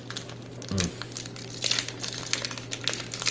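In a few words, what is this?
card pack wrapper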